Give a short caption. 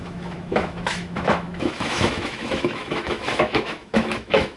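Cardboard shipping boxes and mailer packages being handled and set down.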